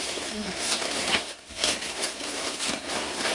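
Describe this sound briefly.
Newspaper and a plastic bag crinkling and rustling irregularly as bundles of greens are wrapped in newspaper by hand and packed into a plastic-lined styrofoam box.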